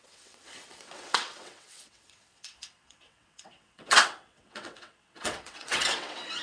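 Front door being unlocked and opened from outside: a series of separate clicks and knocks from the lock and handle, the loudest about four seconds in, then the handle going down and the door starting to open near the end.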